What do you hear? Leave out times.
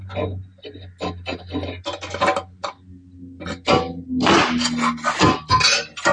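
Pressed-steel toy truck body and its metal parts being handled.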